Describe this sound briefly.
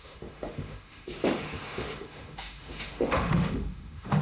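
Irregular footsteps and knocks as someone walks a wooden hallway.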